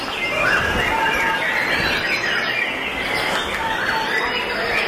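Several white-rumped shamas (murai batu) singing at once, a dense overlapping chorus of rising and falling whistles and chirps.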